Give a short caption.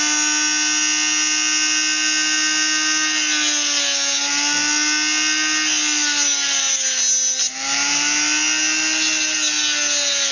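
Dremel rotary tool with a cut-off disc running at high speed, cutting through the metal rails on a Zippo hand warmer's top. Its steady whine sags in pitch each time the disc bites into the metal and climbs back as it eases off, several times, over a gritty grinding hiss.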